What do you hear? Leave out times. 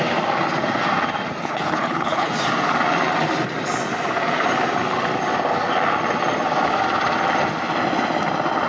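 Military transport helicopter, an NH90 Caïman, with a steady rotor and turbine noise as it comes in low, hovers and settles on the ground with its rotor still turning.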